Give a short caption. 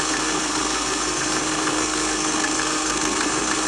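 Common-rail diesel engine with a Bosch CP4 high-pressure pump idling steadily.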